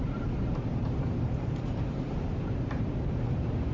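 A steady low hum, with a few faint taps as chopped meat and sweet potato are slid off a cutting board into a pot, one of them about three seconds in.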